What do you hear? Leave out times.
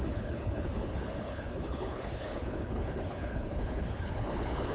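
Double-stack intermodal container train passing close by.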